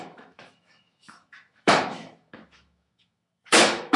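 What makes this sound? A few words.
hammer blows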